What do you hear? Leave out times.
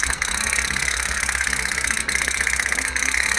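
Tin pop-pop boat running: its small steam boiler putters in a rapid, steady popping as it pushes the boat across the water. A few sharp clicks sound over it.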